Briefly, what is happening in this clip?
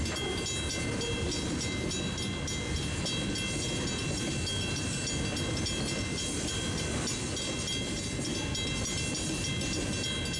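A train rolling past with a steady, loud rumble of wheels on rail, with a few steady high tones ringing over it.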